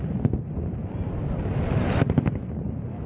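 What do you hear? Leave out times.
Aerial fireworks display: shells bursting in many sharp bangs, one after another, over a steady low rumble.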